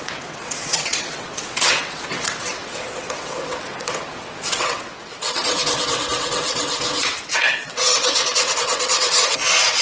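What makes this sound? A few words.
glue spatula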